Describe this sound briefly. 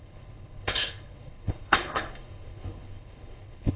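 A metal spoon clinking against glass dishes.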